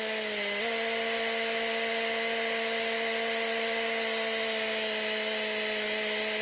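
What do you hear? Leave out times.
Bobcat X331 mini excavator's diesel engine and hydraulics running at a steady speed with a high whine. The pitch sags briefly several times as the engine takes load.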